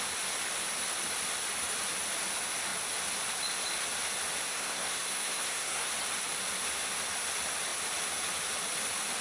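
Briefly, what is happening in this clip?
Steady rush of running water, even in level throughout with no surges or pauses.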